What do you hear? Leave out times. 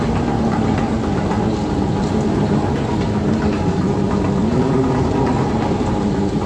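Steady low mechanical drone with a few hum tones over a haze of noise: airport apron and terminal ambience, aircraft and ground equipment heard through the terminal glass.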